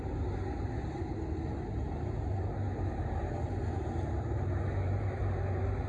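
IMCA Modified dirt-track race cars' V8 engines running at speed around the oval, a loud steady drone with a deep rumble, growing slightly louder near the end.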